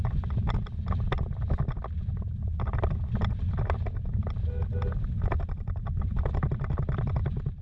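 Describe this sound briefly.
Car driven fast on a rough dirt road, heard from inside the cabin: a heavy, steady rumble of tyres and engine, broken by frequent knocks and rattles as the car bounces over the ruts.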